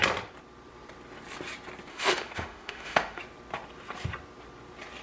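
A cardboard box of hash brown patties being handled and opened: a handful of scattered rustles, crinkles and taps of cardboard and paper packaging.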